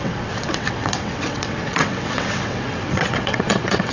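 Sleeved trading cards being handled and laid on a table: faint light clicks and rustles, one sharp click about halfway, and a quick run of light taps near the end.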